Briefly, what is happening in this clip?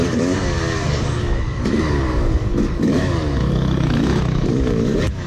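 Dirt bike engine heard from on the bike, revving up and down constantly under quick throttle changes on rough trail.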